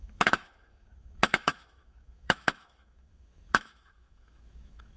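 A volley of shotgun blasts from three hunters firing together, about eight sharp shots in quick clusters over some three and a half seconds, the last one alone a little before four seconds in.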